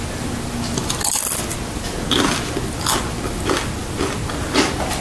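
A salted tortilla chip with salsa being bitten and chewed: one loud crunch about a second in, then a few quieter crunches as it is chewed.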